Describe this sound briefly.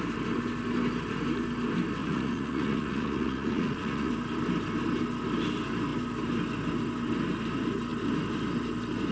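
Farm tractor's engine running steadily under load as it pulls a small square baler through windrowed hay.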